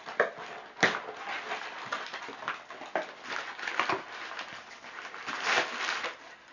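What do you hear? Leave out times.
Cardboard shipping box being opened by hand: scissors snipping at the packing tape and small knocks and scrapes on the cardboard.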